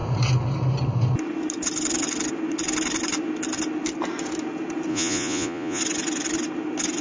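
Small styrene plastic pieces being sanded by hand on a sanding block: a series of short rasping strokes that begin about a second in, each lasting about half a second, with pauses between them. The pieces are being evened up to a roughly level height.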